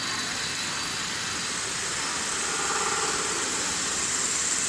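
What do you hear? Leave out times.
CNC metal spinning machine running with a steady mechanical hum.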